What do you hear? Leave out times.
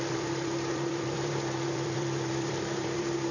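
A motorboat's outboard engine running at a steady speed, with a constant hum of engine tones over a steady hiss of water and air.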